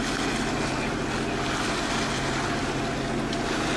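Water rushing and splashing along a sailing yacht's hull as the bow pushes through the sea, with wind on the microphone, over a steady low hum.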